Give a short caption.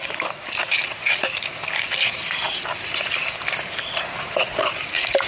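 Wooden pestle pounding and mashing wet shredded green papaya salad in a mortar.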